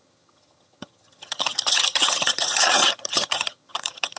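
A hockey card pack's crinkly wrapper being torn open by hand, starting about one and a half seconds in, with a few more short crackles near the end.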